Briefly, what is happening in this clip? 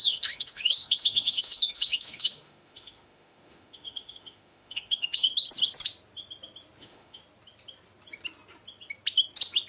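A small songbird singing.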